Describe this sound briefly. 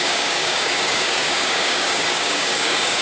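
Steady, even hiss at a constant level, with no distinct events.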